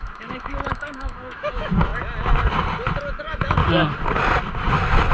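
Indistinct voices of people talking over steady outdoor background noise.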